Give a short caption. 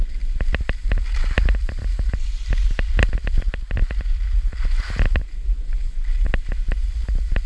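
Skis hissing and scraping over packed snow, swelling in several surges, over a steady low wind rumble on the microphone, with many small sharp clicks throughout.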